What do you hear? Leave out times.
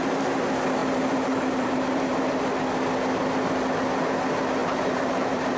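Diesel locomotive's engine running steadily at idle: a constant drone with a strong steady hum underneath.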